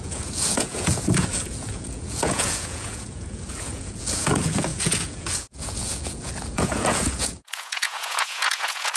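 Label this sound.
axe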